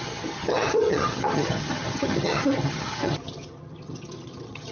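Kitchen tap running hard into a pot of cooked spaghetti in the sink, rinsing off the starchy cooking water. About three and a half seconds in the rush stops and a quieter stream of water is poured off past the pot lid into the sink.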